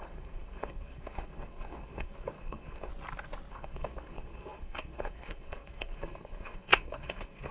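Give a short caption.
Close-miked chewing of tough, chewy steamed shellfish meat.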